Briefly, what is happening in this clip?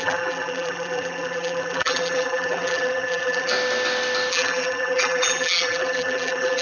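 A steady electrical hum on one fixed pitch.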